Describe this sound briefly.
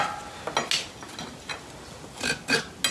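Kitchen utensil scraping the gel off a cut aloe vera leaf.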